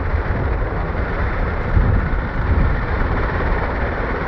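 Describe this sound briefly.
Helicopter in flight, its rotor and engine making a steady noise with a low rumble.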